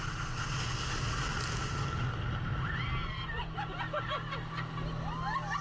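Motorboat engine running steadily with wind buffeting the microphone. About halfway in, higher wavering calls sound over it.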